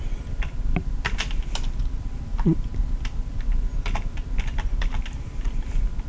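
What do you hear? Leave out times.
Computer keyboard keys clicking in slow, irregular typing, a few keystrokes at a time, over a steady low hum.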